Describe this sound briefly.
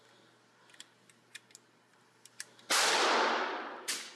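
Gunshots echoing in an indoor shooting range.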